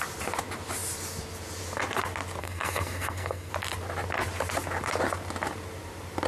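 A sheet of origami paper being handled and creased as its wing edges are folded upright: scattered short crinkles and taps of paper.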